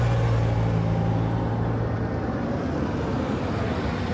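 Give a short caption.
BMW 3 Series sedan driving slowly over a paved driveway, its engine running with tyre noise.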